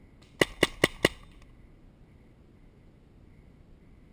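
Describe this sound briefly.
Paintball marker firing quick strings of sharp shots: five in a row.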